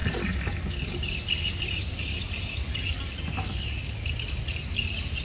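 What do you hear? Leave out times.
Rural outdoor ambience: high chirping that comes and goes in short pulses, over a steady low rumble.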